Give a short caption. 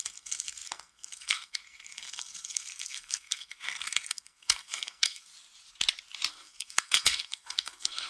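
Knife cutting and shaving a dry bar of soap, breaking off brittle flakes: steady crisp crackling and scraping, broken by many sharp cracks as pieces snap off.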